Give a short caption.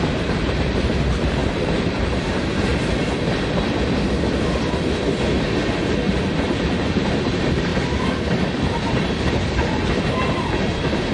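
Tank cars of a Union Pacific manifest freight train rolling past close by: a loud, steady din of steel wheels on rail.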